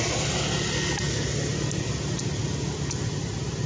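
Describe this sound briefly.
Steady low engine rumble.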